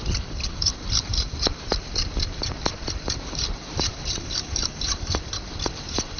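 Footsteps of a person walking briskly in sneakers on wet pavement: a quick, fairly even run of sharp ticks, about four a second, over a low rumble.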